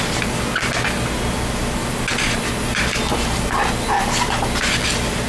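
Pages of a large hardcover photo book being handled and turned: scattered light paper rustles and soft taps, with a page turning about three and a half seconds in.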